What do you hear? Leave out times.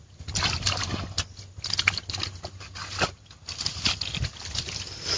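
Hands groping and scooping through shallow muddy water, with irregular sloshing, splashing and squelching of mud.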